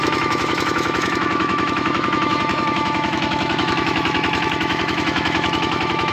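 Kubota RT-series walking tractor's single-cylinder diesel engine running steadily while the tractor drives along, pulling a trailer: a fast, even chugging.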